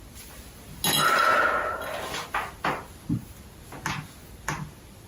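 A brief louder noise about half a second in, then slow, scattered keystrokes on a MacBook laptop keyboard: single soft clicks about half a second apart, in a quiet small room.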